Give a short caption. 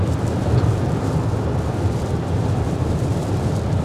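Steady road and tyre rumble inside the cabin of a Togg T10X electric SUV being driven on a wet track, with no engine note.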